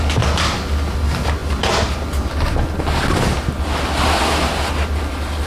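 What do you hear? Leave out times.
Fabric slipcover being pulled and tugged over a sofa section: cloth rustling with about four short knocks and thumps as the cushion frame is handled, over a low steady hum.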